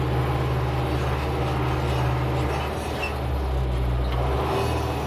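Zetor 8011 tractor's four-cylinder diesel engine running at full throttle while driving, heard from inside the cab: a loud, steady engine drone.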